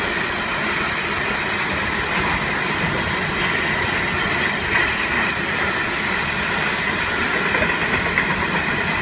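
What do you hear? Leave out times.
Coal train of hopper wagons rolling past at close range.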